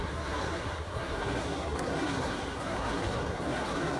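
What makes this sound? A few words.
train horn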